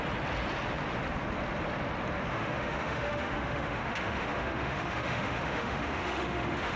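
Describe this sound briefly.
Steady low drone of a small coastal general cargo ship's engine as it passes, mixed with a steady wash of water and wind.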